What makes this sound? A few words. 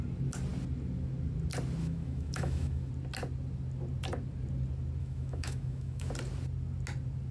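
clicks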